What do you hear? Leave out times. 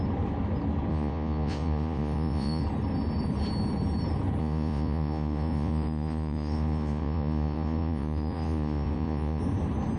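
Cabin sound of a NABI 40-SFW transit bus under way, its Cummins ISL9 inline-six diesel running with steady low engine and road noise, heard from on board.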